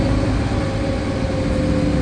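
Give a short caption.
2015 MAN A20 Lion's City Ü city bus's rear-mounted diesel engine idling steadily while the bus stands at a stop.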